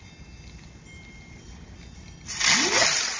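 A Speed Ball firework launching about two and a half seconds in: a sudden loud hiss with a rising pitch, lasting about a second as it shoots into the sky.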